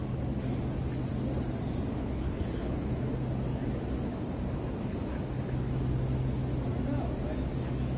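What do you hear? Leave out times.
Downtown street ambience.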